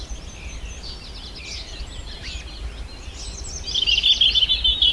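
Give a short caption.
Small garden songbirds singing.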